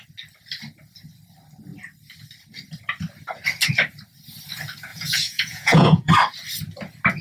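Sheets of paper rustling as they are handled and passed across a conference table, with scattered clicks and two sharp knocks about five and a half seconds in.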